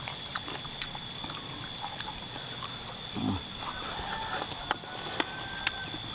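Close-up eating sounds of someone chewing spicy chicken feet, with scattered sharp clicks and smacks. A short falling grunt comes about three seconds in.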